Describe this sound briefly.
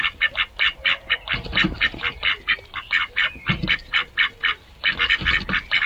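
A female duck dabbling at bird seed in a feeding bowl: long runs of rapid bill clicks and smacks with short pauses, and now and then a dull knock against the bowl.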